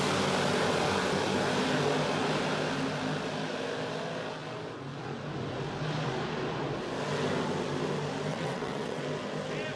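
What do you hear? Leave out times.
A pack of 358 Modified dirt-track race cars running hard, their small-block V8 engines blending into one loud, dense sound.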